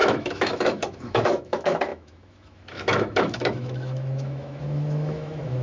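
Metal clicks and rattles as a bolt is worked into the steel mounting bracket of an LS swap gas pedal, in two bursts with a short pause between. A low steady hum takes over for the last two seconds.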